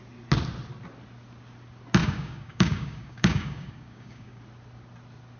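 Basketball bounced four times on a hardwood gym floor, each bounce echoing in the hall: one bounce, then three in an even rhythm. These are a shooter's dribbles at the free-throw line before the shot.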